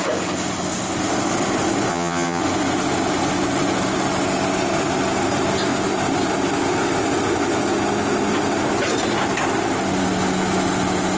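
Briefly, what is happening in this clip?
Caterpillar 330B hydraulic excavator's diesel engine running steadily under load as it works its demolition bucket and thumb against a brick wall, with a few sharp knocks of brick and debris being struck and falling.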